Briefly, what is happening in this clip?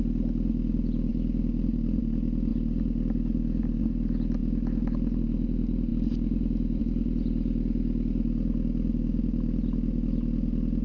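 Honda CBR1000RR inline-four engine idling steadily through an aftermarket undertail exhaust.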